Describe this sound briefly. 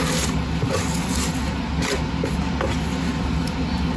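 Silicone spatula scraping and tapping against plastic bowls as chunks of bar soap are knocked into a tub of water: a few faint, scattered taps and scrapes over a low steady hum.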